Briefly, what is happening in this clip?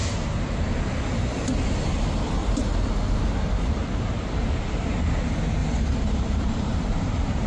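Street traffic: a steady rumble of passing cars and buses.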